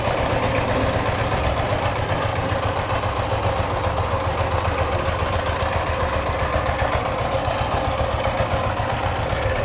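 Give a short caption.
Single-cylinder diesel engine of a two-wheeled power tiller starting after hand-cranking.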